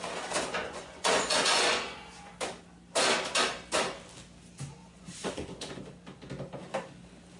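Kitchen clatter of cookware and kitchen fittings being handled: a few loud knocks and a longer scrape in the first half, then lighter clicks and taps.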